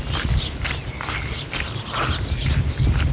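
Footsteps of a person walking, with wind rumbling on the phone's microphone and faint rustling of clothing.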